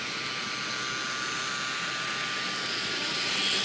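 N scale model train camera car running along the track, a steady whirring whine from its motor and wheels over a hiss, getting a little brighter near the end.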